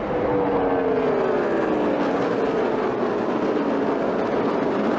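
NASCAR Cup stock car's V8 engine at racing speed, its note falling slowly and steadily in pitch as the car slows into a turn.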